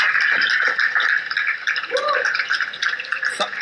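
Audience applauding, a dense patter of many hands clapping that thins out toward the end.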